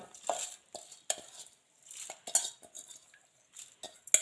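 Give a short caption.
Stainless steel bowls and utensils clinking and knocking now and then as they are handled.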